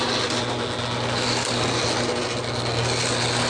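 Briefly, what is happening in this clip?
HO scale model train running past on its track: a steady small electric motor hum with the wheels rattling along the rails.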